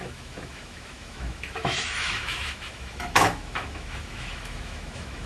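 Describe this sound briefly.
Grooming scissors and hands working on a Bichon Frise's head fur: a few short rustles and small snips.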